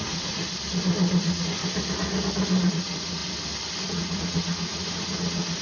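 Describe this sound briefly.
Myford lathe running with a drill cutting into a spinning steel workpiece.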